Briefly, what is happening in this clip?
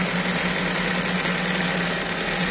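Industrial zigzag embroidery sewing machine running fast, the needle stitching satin-fill embroidery through hooped cotton, over a steady motor hum.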